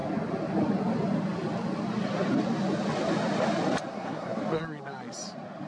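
Steady rush of wind and breaking ocean surf, with the wind buffeting the microphone; a sharp click about four seconds in.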